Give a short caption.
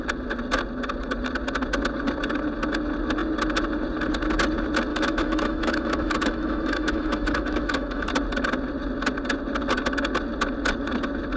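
Bicycle rolling along a paved trail.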